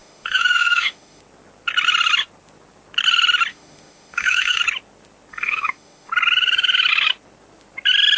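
Ring-tailed lemur calling: seven short, high-pitched calls, about one every second and a quarter, the sixth drawn out longer than the rest.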